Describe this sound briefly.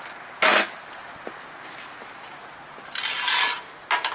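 Sharp clinks and knocks of hard objects.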